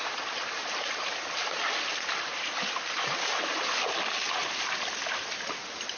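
Shallow rocky stream running, with splashing as people wade through the water, the splashes coming thickest in the middle.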